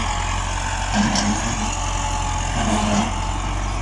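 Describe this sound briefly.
Massey Ferguson 375 tractor's diesel engine running steadily under load as it pulls a laser land leveler through loose tilled soil.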